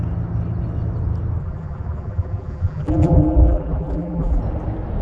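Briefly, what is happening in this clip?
A motor running steadily with a low hum.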